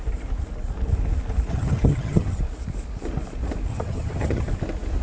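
Mountain bike rattling and clicking over a rough dirt singletrack, with wind rumbling on the handlebar camera's microphone.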